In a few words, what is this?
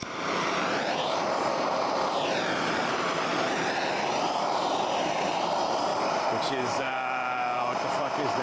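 gas torch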